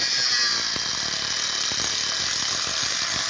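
4-inch electric angle grinder with a thin, fiberglass-reinforced 3/64-inch Klingspor cutting disc, cutting through a weld on square steel tubing. It is a steady high whine over a harsh grinding hiss, which grows louder just after the start as the wheel bites into the metal.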